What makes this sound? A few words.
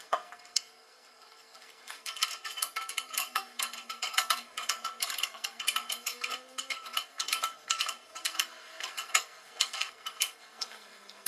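metal tools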